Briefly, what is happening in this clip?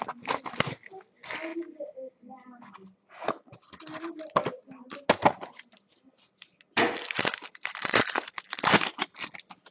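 A sealed trading card box being torn open by hand: irregular ripping and crinkling of its plastic wrap and cardboard.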